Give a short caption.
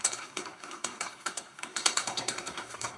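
Wire whisk beating a runny batter of yogurt, sugar and oil in a metal pot: rapid, continuous scraping and clicking of the wires against the pot.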